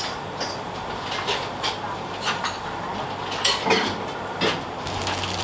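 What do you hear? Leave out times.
Quick rhythmic kitchen knocks.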